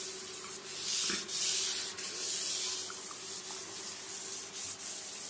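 Scouring pad or sponge scrubbing the counter and the gas stove's edge, with repeated rough rubbing strokes.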